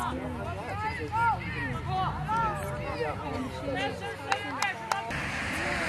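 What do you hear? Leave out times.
Several voices of spectators and players talking and calling out over one another on a soccer field.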